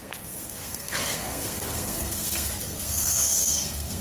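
Hand-held coloured sparklers fizzing and crackling, with a louder, higher hiss about three seconds in.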